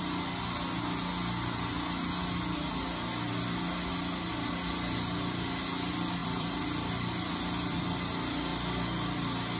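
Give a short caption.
Steady drone of running machinery, a low hum with a whirring noise over it that holds unchanged throughout.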